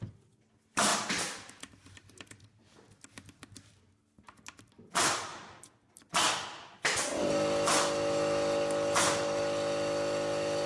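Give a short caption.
Four sharp cracks over a quiet background.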